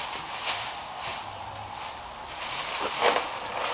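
Clear plastic wrapping crinkling and rustling as it is handled, in irregular bursts, with the loudest crackle a little after three seconds in.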